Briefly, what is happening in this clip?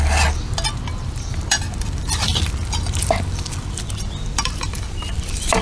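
Chef's knife cutting cooked meat off the bone on a wooden cutting board: soft slicing with scattered sharp knocks and clicks of the blade against the board.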